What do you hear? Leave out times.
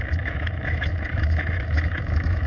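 Wind and road noise from a moving bicycle, picked up by a bike-mounted GoPro camera: a steady low rumble.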